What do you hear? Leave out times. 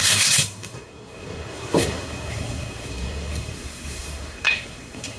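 Bursts of rasping, scraping metal from hand work on an angle grinder's aluminium housing and screws.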